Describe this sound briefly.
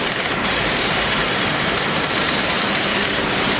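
100 W fiber laser engraving and cutting 0.5 mm brass sheet, giving a steady hissing sizzle with a faint steady hum underneath.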